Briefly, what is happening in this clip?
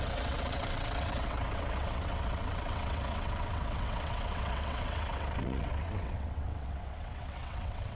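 Farm tractor's diesel engine running steadily.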